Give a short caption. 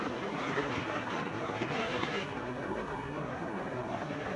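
Wind rushing over the microphone of a snowkiter moving on skis, with the hiss of the skis sliding over snow.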